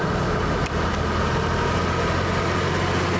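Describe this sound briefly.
Engines of WW2-era military vehicles in a convoy driving past one after another, their engine notes rising and falling as each goes by.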